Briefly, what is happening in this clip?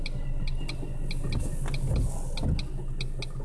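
A car's indicator flasher ticking steadily in tick-tock pairs over the hum of the car, heard from inside the cabin.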